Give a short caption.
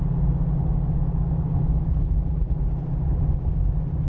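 Older car's engine running steadily under way, with tyre and wind noise; the engine note shifts slightly a couple of times as the speed changes.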